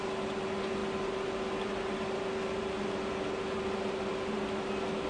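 MACPI 335.48/49 hem-folding machine running, its top and bottom conveyor belts feeding fabric: a steady motor hum with a constant tone over an even hiss.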